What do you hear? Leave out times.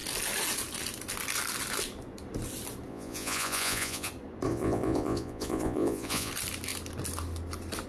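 Clear plastic shrink wrap being torn and peeled off a cardboard box, crinkling and crackling throughout.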